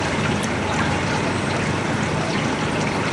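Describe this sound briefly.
Water trickling and lapping against a small boat's hull, with a steady low hum underneath.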